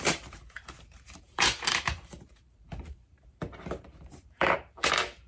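A tarot deck being handled and shuffled: a string of irregular sharp card clacks and slaps, a few close together around the middle and more near the end.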